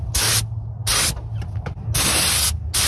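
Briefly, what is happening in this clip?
Compressed-air paint spray gun hissing in short trigger pulls.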